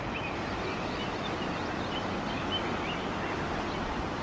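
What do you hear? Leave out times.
Steady wind noise with many small birds chirping, short high chirps repeating quickly all through.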